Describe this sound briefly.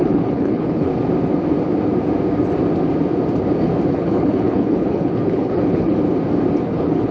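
Steady cabin noise of an airliner in flight, the even rush of engines and airflow heard from a window seat.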